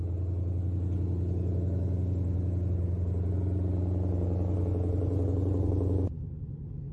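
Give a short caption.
Ford Mustang Shelby GT500's supercharged 5.2-litre V8 idling steadily, shortly after a cold start, heard from outside the car and growing slightly louder.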